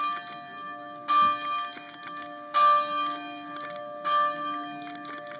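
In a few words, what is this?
church bell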